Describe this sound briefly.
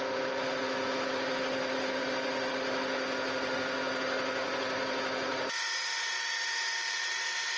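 Bridgeport vertical milling machine running.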